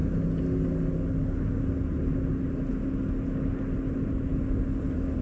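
Steady drone of a distant engine: a low hum over a rumble, slowly fading.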